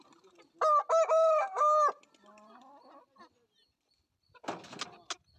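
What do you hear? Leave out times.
Aseel rooster crowing.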